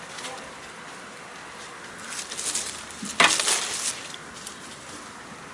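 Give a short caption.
Hen scratching and pecking among dry fallen leaves: soft rustling and light crackles.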